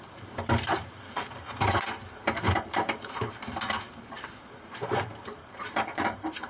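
Isotherm refrigeration compressor unit being pushed and slid by hand onto its quick-connect mounting plate: a series of irregular metal clunks, clicks and scrapes, several bunched close together.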